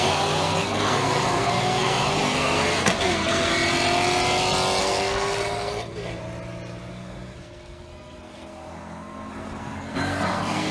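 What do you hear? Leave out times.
V8 sports cars racing at full throttle, engine pitch climbing and dropping back at each upshift before climbing again. There are three hard pulls, the first two fading off after the shift.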